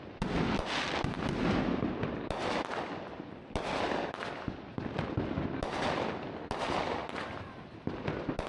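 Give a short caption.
Consumer aerial fireworks going off in a steady barrage.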